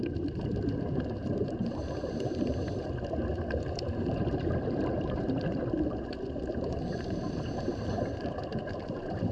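Muffled underwater rumble of moving water heard through a diving camera, with a scuba regulator's breath hissing twice, about five seconds apart.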